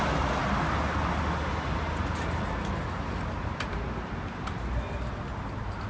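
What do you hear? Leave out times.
Street traffic noise.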